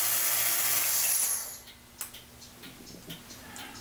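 Air hissing in a vacuum degassing set-up (vacuum pump and chamber), growing louder for about a second and a half and then dying away quickly. A single sharp click follows a little later.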